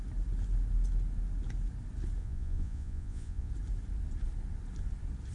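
Low rumble of wind buffeting the camera microphone, with faint footsteps on a gravelly lane about every two-thirds of a second.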